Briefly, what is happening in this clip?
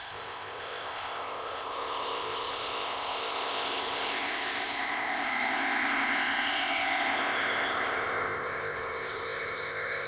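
Motor-driven high-pressure agricultural spray pump running steadily.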